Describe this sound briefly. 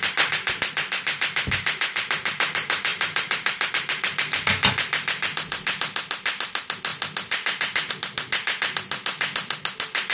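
Small Tesla coil plasma speaker arcing from its discharge needle in pulse mode.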